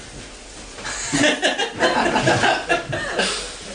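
Laughter from a small audience, swelling about a second in and fading away near the end.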